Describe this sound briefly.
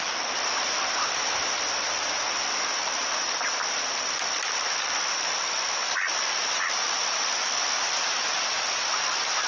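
Mallards feeding.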